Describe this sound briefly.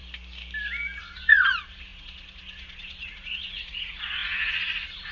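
Lance-tailed manakins calling: short whistled chirps and notes sliding downward.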